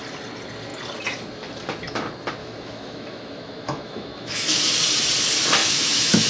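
A few light clicks and knocks of things being handled, then about two-thirds of the way in a kitchen tap is turned on and water runs steadily into the sink, with a couple of thumps under the flow near the end.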